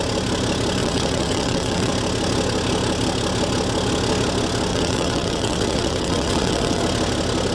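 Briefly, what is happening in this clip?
Engine idling steadily at an even pitch, with a fine regular pulsing and no change in speed.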